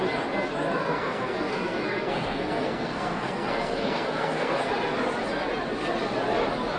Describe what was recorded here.
France, Couternon, Municipal hall, Waiting, kindergarten show, children, crowd, Binaural, Fostex FR-2LE, MS-TFB-2 microphones